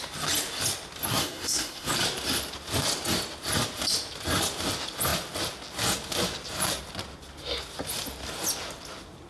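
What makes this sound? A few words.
foam knife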